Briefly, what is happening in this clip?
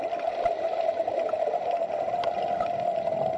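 Underwater recording: a steady droning hum at one pitch over a gurgling water hiss, with scattered faint clicks.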